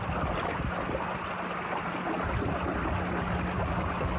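Water swishing and lapping along the hull of a small boat cruising at about 3.6 knots, with a faint steady hum from an ePropulsion Spirit 1 Plus electric outboard running at low power, about 215 watts. Very quiet.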